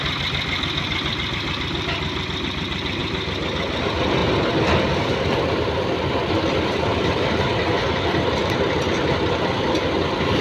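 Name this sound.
tractor engine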